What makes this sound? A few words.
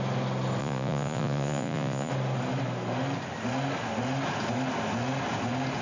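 diesel truck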